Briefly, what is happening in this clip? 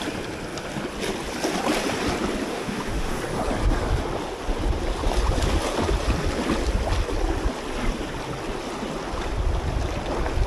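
Seawater washing and sloshing, with waves breaking unevenly.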